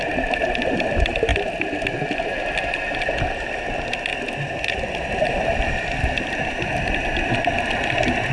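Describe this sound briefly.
Underwater sound picked up through an action camera's waterproof housing just below the surface: a continuous wash of moving water and wave surge, with many small sharp clicks and crackles scattered through it.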